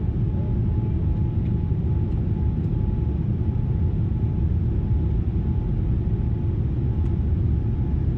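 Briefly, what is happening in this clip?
Steady engine and airflow rumble inside the cabin of a Boeing 787-10 airliner in flight.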